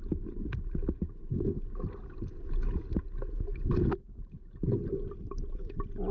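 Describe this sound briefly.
Muffled churning and gurgling of water around a camera held underwater.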